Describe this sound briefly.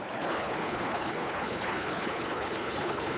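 MAN 160 hp diesel engine of a TAF articulated forestry skidder running steadily.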